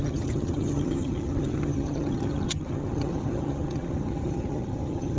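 A boat motor running steadily: a low drone with a steady hum over it. A single sharp click about two and a half seconds in.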